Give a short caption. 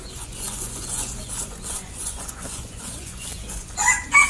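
Baby rabbits gnawing and crunching an apple, a steady patter of small chewing clicks.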